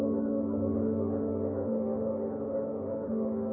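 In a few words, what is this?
gong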